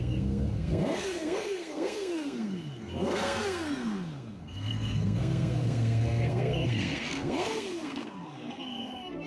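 A sports car's engine revved in a series of quick blips, its pitch shooting up and dropping back several times in the first half. It then drops to a steadier idle, and one more sharp rev blip comes about seven and a half seconds in, over crowd chatter.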